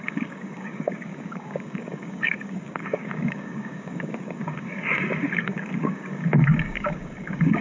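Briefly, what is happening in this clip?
Underwater ambience picked up by a submerged camera.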